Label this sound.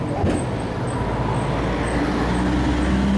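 vehicle engine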